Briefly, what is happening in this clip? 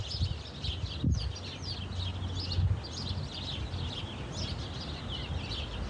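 Birds chirping and twittering without pause.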